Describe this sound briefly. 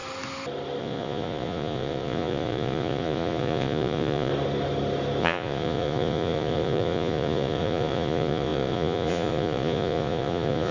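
Angle grinder fitted with a sanding disc, its motor running at a steady pitch as the disc sands a pine board. The same steady machine hum carries on throughout, with a few short scratchy rubs on wood.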